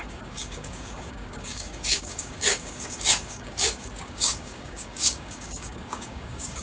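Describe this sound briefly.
Paper being rubbed in short scratchy strokes.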